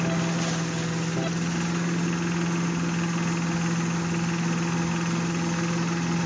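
Kubota single-cylinder diesel engine running steadily on a shredder, a constant hum that stops abruptly near the end.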